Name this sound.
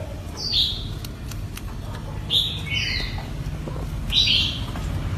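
songbird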